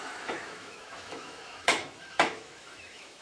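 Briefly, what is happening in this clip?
Truck tire being worked off a dually rim on a 1967 Coats 1010 tire changer with a tire iron: rubber bead rubbing and scraping against the rim, with a few sharp knocks.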